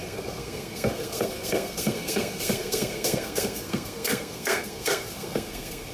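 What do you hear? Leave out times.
Knife chopping on a wooden cutting board: a single knock.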